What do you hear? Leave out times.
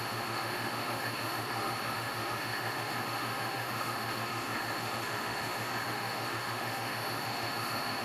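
Stepper-motor-driven rose engine lathe running, with its belt-driven cutter spinning against the turning workpiece: a steady mechanical whine over a low hum.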